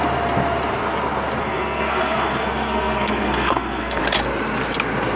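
Subaru WRX driving slowly, heard from inside the cabin: a steady low engine and road hum, with a few scattered sharp clicks.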